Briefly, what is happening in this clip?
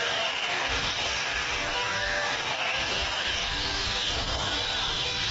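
Cordless electric hair clipper buzzing as it cuts hair.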